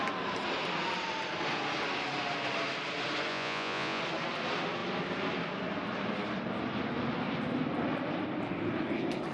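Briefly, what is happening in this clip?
A formation of six Blue Angels F/A-18 Hornet jets flying past, their jet engines roaring loudly and steadily.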